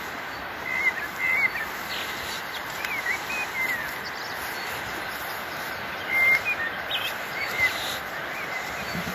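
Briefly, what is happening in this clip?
Small birds chirping in short, scattered calls over a steady outdoor hiss.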